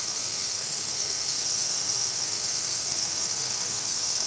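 Steady high-pitched chorus of insects such as crickets, unbroken and even in level.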